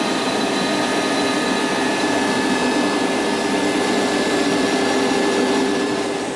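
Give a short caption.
CNC router spindle running with its dust extraction, a steady whine over a vacuum rush, milling a square pocket into an MDF spoilboard.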